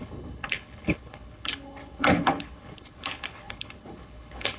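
Scissors cutting 22-gauge speaker wire pulled off its spool, heard as a few scattered sharp clicks and snips with light handling noise; the loudest click comes about two seconds in.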